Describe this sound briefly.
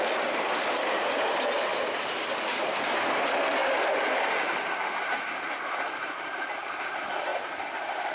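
Passenger train coaches rattling past at speed, wheels clicking over the rail joints.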